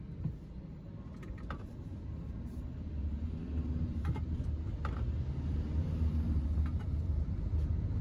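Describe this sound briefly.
Steady engine and road rumble heard from inside a moving car.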